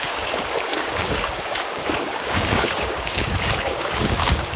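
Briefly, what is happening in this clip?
Footsteps wading through a shallow, stony stream.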